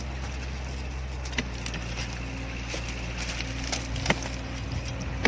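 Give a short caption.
A long-handled digging tool striking a hard-packed earthen termite mound.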